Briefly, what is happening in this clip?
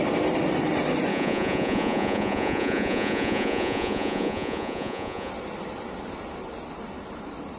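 Renfe double-deck electric commuter train passing through a station without stopping.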